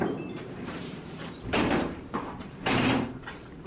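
Heavy metal door being yanked and shoved against its frame, four loud bangs about a second apart: the door is stuck shut and won't open.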